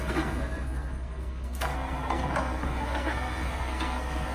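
LeBlond Regal 18-inch engine lathe running with its spindle at 137 RPM, a steady low mechanical hum. A few light clicks and knocks come through, the sharpest just before the middle.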